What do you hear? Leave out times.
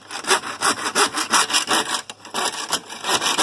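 Small hand saw cutting through PVC pipe in rapid back-and-forth strokes.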